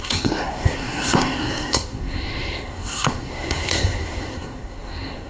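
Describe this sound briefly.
Unsleeved trading cards being flipped through by hand one at a time: faint rustling of card stock with about five soft snaps as each card is slid off the front of the stack and tucked behind.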